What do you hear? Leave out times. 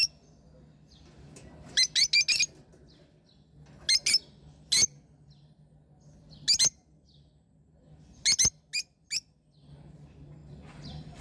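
Rosy-faced lovebirds calling in a cage.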